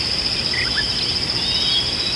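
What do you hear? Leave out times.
Outdoor bush ambience: a steady, high insect drone throughout, with short bird chirps and whistles scattered over it.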